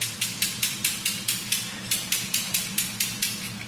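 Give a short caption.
Compressed gas bleeding out of a Jarvis HPS-1 captive bolt pistol and its hose as the dead man switch is held down to relieve the pressure.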